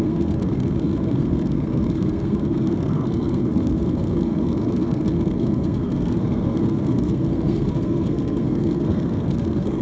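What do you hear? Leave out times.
Steady engine and airflow noise inside the cabin of a Boeing 737-800 in its climb after takeoff, its CFM56-7B turbofans and the rushing air making an even, low-heavy noise that does not change. A thin steady tone sits above it.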